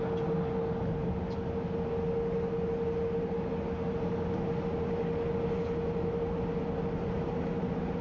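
Steady road noise inside a car's cabin at freeway speed: tyre rumble and hiss with a constant hum.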